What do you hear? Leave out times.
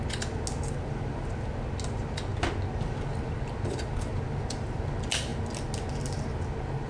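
Snow crab shells being cracked and snapped apart by hand: sharp, crisp cracks at irregular intervals.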